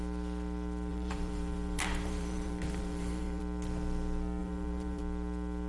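Steady electrical mains hum picked up by the meeting-room microphone system, a stack of even tones, with one sharp click about two seconds in and a couple of fainter ticks.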